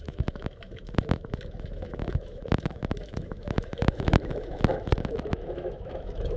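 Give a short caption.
Underwater ambience.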